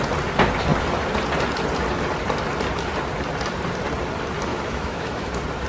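Heavy rain falling steadily, heard from indoors through a window, with scattered sharp ticks of individual drops striking.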